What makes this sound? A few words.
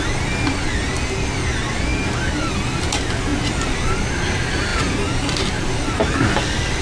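3D printer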